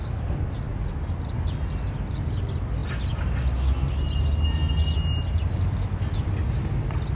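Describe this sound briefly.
Outdoor ambience.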